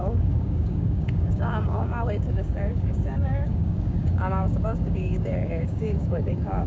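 Steady low rumble of a car's cabin and road noise while the car is driving, under a woman talking in bursts.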